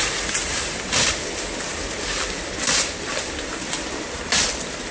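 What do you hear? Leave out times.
Footsteps in rubber boots pushing through dense weeds and brush, with a hand tool slashing at the plants.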